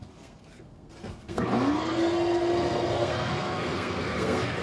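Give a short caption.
A Ridgid wet/dry shop vacuum: a few knocks as it is handled.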